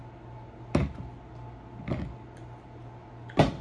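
Three short, sharp knocks, about a second in, just after two seconds, and the loudest near the end, the last as a hand reaches up to the camera; under them the steady hum of an electric fan.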